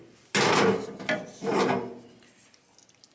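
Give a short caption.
A wooden spoon scraping a pan and thick, creamy flat glass noodles sliding wetly into a ceramic baking dish, in about seven separate scrapes.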